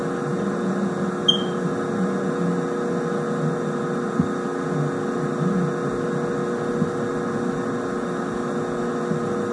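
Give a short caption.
Steady electrical hum made of several held tones over a low hiss, with a few sharp clicks.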